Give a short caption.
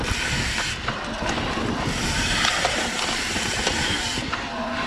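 Mountain bike rolling fast down dirt singletrack: wind buffeting the microphone over tyre noise, with scattered knocks and rattles from the bike over bumps.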